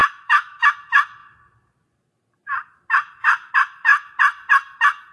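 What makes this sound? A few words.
turkey call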